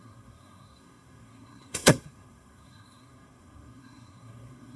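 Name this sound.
arrow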